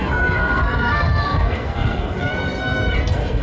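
Voices of spectators calling out in the open air, some drawn out like shouts, over a steady low rumble.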